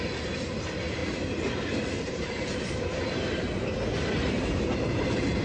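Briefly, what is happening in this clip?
Cars of a long manifest freight train rolling past at trackside: a steady rumble of steel wheels on rail, with a continual clickety-clack as the wheels pass over the rail.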